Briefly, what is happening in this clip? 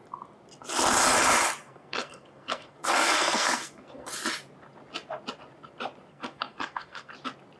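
Close-miked eating of instant ramen.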